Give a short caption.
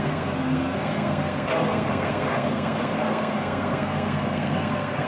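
XCMG XE215 crawler excavator's diesel engine running steadily under working load as the bucket digs into a rock face. A few sharp knocks and scrapes of the bucket on rock come through.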